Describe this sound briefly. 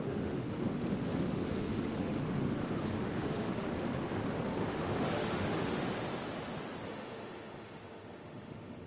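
Ocean surf.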